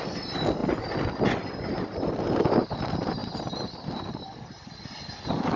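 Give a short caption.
Tracked heavy construction machinery, an excavator and a bulldozer, at work: engine noise with a steady high metallic squeal and many sharp clanks. The loudness swells and falls several times.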